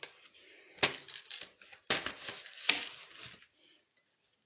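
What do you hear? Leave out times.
Cardboard chocolate advent calendar and its plastic tray crackling and crinkling as they are handled.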